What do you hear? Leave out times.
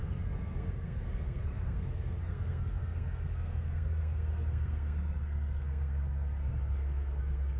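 Car engine running steadily with road and tyre noise, heard from inside the car's cabin.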